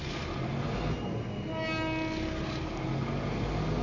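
A train horn sounds once, a single steady note lasting about a second and a half, over the low rumble of an engine running.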